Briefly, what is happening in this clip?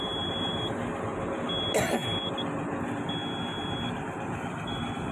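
Komatsu hydraulic excavator's diesel engine running steadily at low idle, heard inside the cab.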